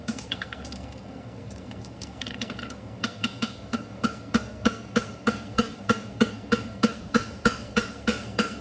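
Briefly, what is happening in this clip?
Hand hammer striking a red-hot steel horseshoe on the horn of an anvil.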